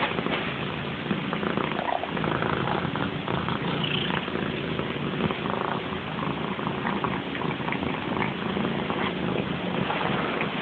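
House cat purring steadily and softly while being stroked, with small clicks and rustles over the purr.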